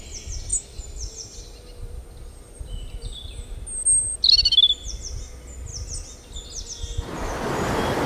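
Birds calling: quick, repeated, high chirps that slide downward, with one louder call about four and a half seconds in. Near the end a steady rushing noise swells up.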